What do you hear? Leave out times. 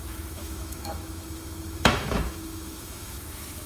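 Wooden spatula stirring and scraping a tempering of fried shallots and coconut in a nonstick pan, with a faint sizzle.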